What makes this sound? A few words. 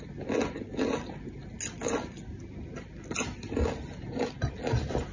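chewing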